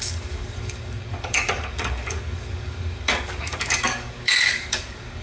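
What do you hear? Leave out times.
Irregular metallic clicks and clinks of a hand tool working on a small Briggs & Stratton mower engine while its carburetor is being unbolted.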